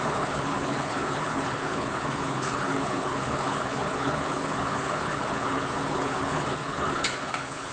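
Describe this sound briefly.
Metal ladles stirring chunks of beef in an aluminium wok.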